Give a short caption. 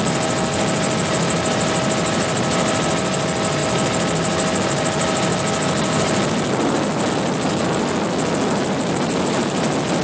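Helicopter in flight, heard from inside the cabin: a steady drone of engine and rotor with a steady high whine on top.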